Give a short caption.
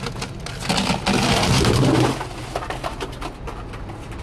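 Two domestic pigeons being let out of their coop.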